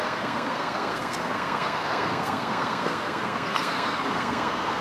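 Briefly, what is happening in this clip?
Outdoor street ambience: a steady hum of distant traffic with a few faint bird chirps.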